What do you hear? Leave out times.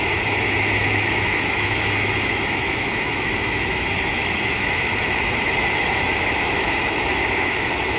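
Steady outdoor ambient hiss with no distinct event, strongest in a high band that swells slightly a few times.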